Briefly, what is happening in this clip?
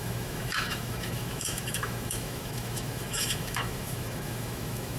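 Scattered small clicks and ticks of a hex key and a small button-head screw being fitted into a plastic plate.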